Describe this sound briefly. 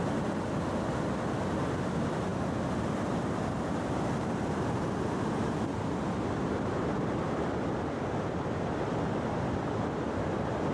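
Rushing mountain creek tumbling over boulders: a loud, steady rush of white water.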